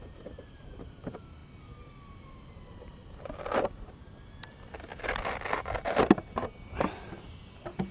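Handling noises as the plastic body shell is pulled off a radio-controlled car's chassis: scraping, rustling and clicks, loudest from about five to six and a half seconds in.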